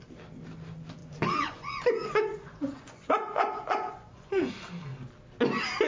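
Two men laughing hard in repeated short, high bursts, starting about one and a half seconds in.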